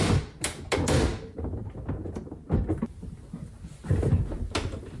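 Knocks and scraping as a Whirlpool over-the-range microwave's metal case is lifted off its wall mounting bracket: three sharp clunks in the first second or so, then quieter shuffling with a couple more knocks near the end.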